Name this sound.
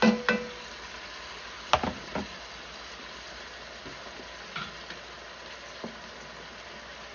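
frying meat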